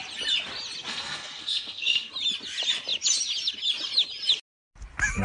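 Many baby chicks peeping together: dense, overlapping short, high chirps that cut off suddenly about four and a half seconds in.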